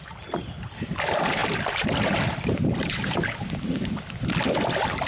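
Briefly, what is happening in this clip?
A hooked smallmouth bass thrashing at the surface beside a canoe, splashing water in three bouts.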